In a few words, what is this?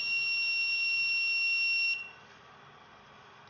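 alarm buzzer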